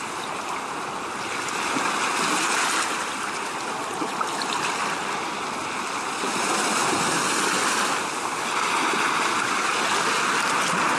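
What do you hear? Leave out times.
Ocean waves washing in and out.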